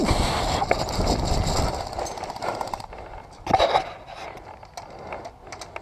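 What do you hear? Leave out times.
Scraping and rustling handling noise as the player pushes up against a wooden pallet wall.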